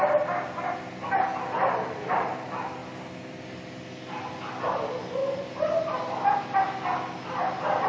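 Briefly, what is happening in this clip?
Shelter dogs barking and yipping in clusters of calls.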